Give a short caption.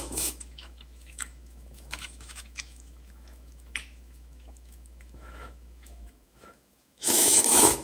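A man slurping Korean instant noodles into his mouth.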